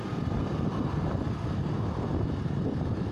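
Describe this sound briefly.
Bajaj Boxer BM 125 X motorcycle's single-cylinder four-stroke engine running steadily under way at town speed, mixed with constant wind and road noise rushing over the microphone.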